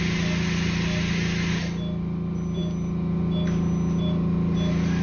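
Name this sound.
air compressor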